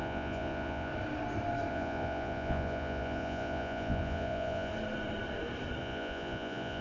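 Interior running sound of a JR East E233-0 series electric train: steady rumble of wheels on track with a motor whine that falls slowly in pitch as the train slows for a station stop.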